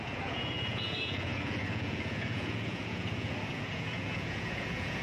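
A motor vehicle's engine running steadily with a low rumble.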